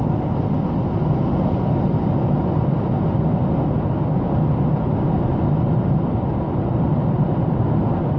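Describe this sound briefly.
Steady cabin noise of a Boeing 747-400ER in cruise, heard inside the cabin: an even rumble of airflow and its General Electric turbofan engines, unchanging throughout.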